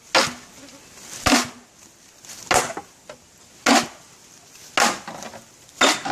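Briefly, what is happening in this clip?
Green bamboo pole being split by hand.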